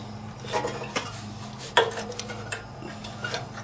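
Small metal clicks and clinks from a carburetor being slid onto a Kohler CV15S engine by hand, with its throttle and choke linkages attached. There are about five clicks, the sharpest about two seconds in with a brief ring, over a faint steady low hum.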